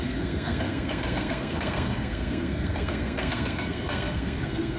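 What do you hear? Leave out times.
Freight train of autorack cars passing close by: a steady rumble of steel wheels on rail, with repeated clacks as the wheels cross the rail joints.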